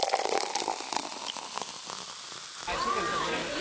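Close crackling and rustling, loudest at the start and fading over about three seconds, then an abrupt change to the murmur of voices in a busy restaurant.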